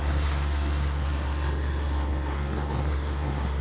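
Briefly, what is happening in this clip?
Tohatsu 9.8 hp outboard motor running at a steady speed, pushing an inflatable boat along.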